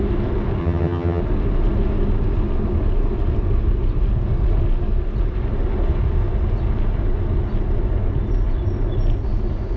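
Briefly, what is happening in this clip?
Bicycle riding along a paved street, heard on a GoPro.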